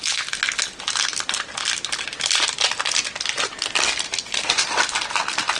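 Plastic packaging crinkling, with light clicks of small plastic and metal Beyblade parts being handled and set down.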